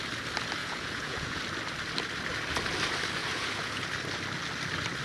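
Lagoon water splashing around swimmers: a steady hissing wash with a few small sharp splashes.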